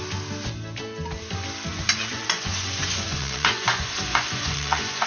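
Onion-tomato masala sizzling in oil and ghee in a steel kadai, over a steady low hum. From about two seconds in, a spatula scrapes and knocks against the pan several times as the masala is stirred.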